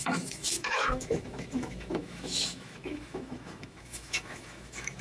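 A toothbrush on a stick scraping against a cat's fur and mouth while the cat bites and chews on the bristles: a few short scratchy rustles in the first three seconds, the loudest about a second in, then only faint clicks.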